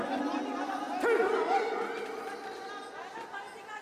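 Crowd chatter and shouting voices in a large hall, with a sudden louder shout about a second in, then dying down.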